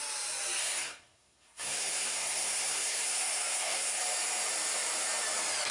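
RYOBI TEK4 cordless screwdriver driving a screw into two boards with no pilot hole, its clutch set at 10. The motor runs for about a second, stops briefly, then runs steadily for about four seconds, ending in a short, louder clatter.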